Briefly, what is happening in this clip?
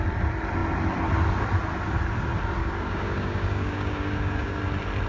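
Honda Win motorbike engine running steadily at cruising speed while riding, with wind and road noise rushing over the microphone.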